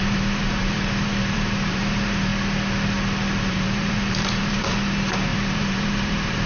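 Cooling fans of a running dual Athlon MP computer, a steady hum with a low tone over a hiss. A few short, sharp clicks sound about four to five seconds in.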